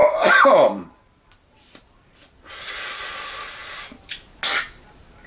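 A person draws a steady inhale through a vape pen fitted with a pre-filled cartridge, a hiss lasting about a second and a half, followed by two short, sharp breaths.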